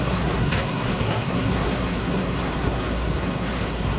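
Steady background noise of a crowded store, a low rumble with a general hum, broken by one sharp click about three quarters of a second in.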